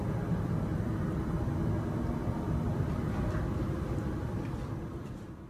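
A loud, steady low rumble of the kind reported as a strange sound from the sky, fading out over the last second or so.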